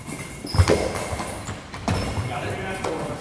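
A goalball with bells inside bouncing twice on a hardwood gym floor and jingling as it travels between the thuds. Voices murmur in the hall.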